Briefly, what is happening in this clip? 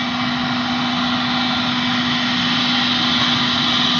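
Airbus A321neo's Pratt & Whitney PW1100G geared turbofans running at taxi power as the airliner taxis.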